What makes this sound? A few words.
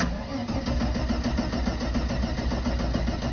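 car engine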